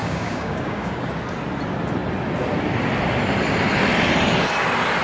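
City street traffic noise with a single-decker bus driving past close by: its sound grows louder to a peak about four seconds in, then drops away quickly as it passes.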